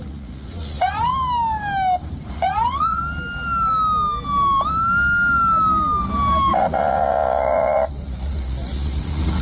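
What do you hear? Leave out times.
Vehicle engines running by the road.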